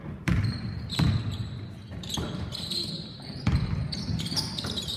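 Basketball bouncing on a hardwood gym floor: a few separate hard thuds from the dribble, with the echo of a large gym.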